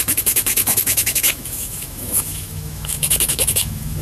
Filing Acrylic Nails
Me filing my acrylic nails with a heavy duty file.
Sounds kind of cool. No credit ever required.
Filing, scratching, rasp